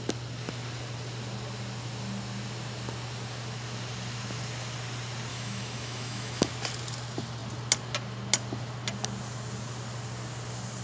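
Steady low background hum with scattered sharp clicks and taps of a hand tool and fingers against the metal and plastic parts of a door handle mechanism, most of them bunched about six to nine seconds in.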